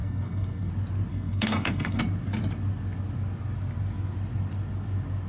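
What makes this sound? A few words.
hum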